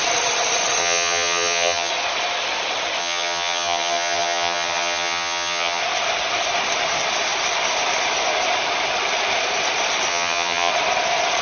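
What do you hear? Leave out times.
Large horizontal band sawmill running, its steel blade cutting lengthwise through a thick hardwood slab with a steady, hissing mechanical noise.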